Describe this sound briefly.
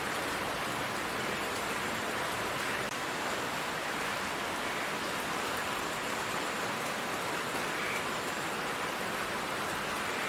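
Steady rain falling.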